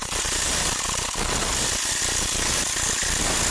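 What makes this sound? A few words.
air compressor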